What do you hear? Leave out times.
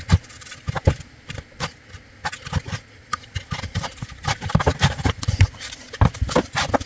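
Workbench handling noises.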